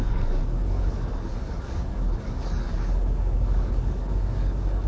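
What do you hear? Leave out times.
Car being driven, heard from inside the cabin: a steady low rumble of engine and road noise.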